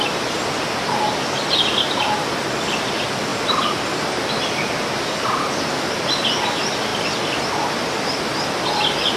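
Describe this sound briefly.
Natural outdoor ambience: a steady rushing noise with birds giving many short, high chirps and repeated lower notes throughout.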